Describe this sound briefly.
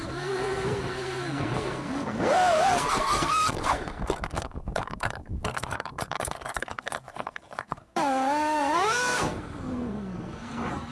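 FPV freestyle quadcopter's brushless motors (2306.5, 1850KV) whining, the pitch rising and falling as the throttle is worked.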